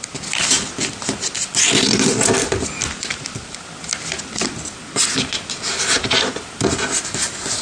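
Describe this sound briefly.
A sheet of origami paper being folded and creased by hand: crinkling, sliding and sharp little clicks as fingers press the folds flat.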